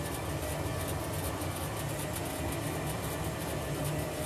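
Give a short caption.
A vehicle's engine running with a steady low rumble.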